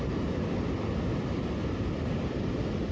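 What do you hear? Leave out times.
Ocean surf breaking on a sandy beach, a continuous rush of waves with wind buffeting the microphone.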